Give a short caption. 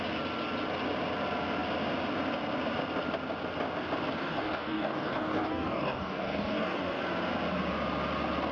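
Caterpillar D10 bulldozer's twin-stack diesel engine running hard under load as it pushes a pile of dirt.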